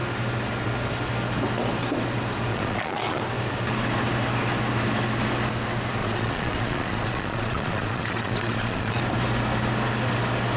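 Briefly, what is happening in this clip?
Shellfish sizzling on a grill, with scattered clatter of shells and utensils over a steady low hum.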